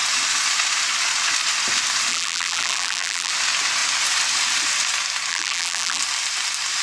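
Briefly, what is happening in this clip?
Chopped green beans sizzling steadily in hot oil in a steel wok over a wood fire while they are stirred.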